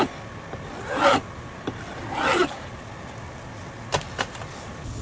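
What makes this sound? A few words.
scraping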